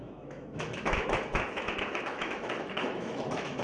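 Audience clapping in a hall, starting about a second in: a dense run of hand claps.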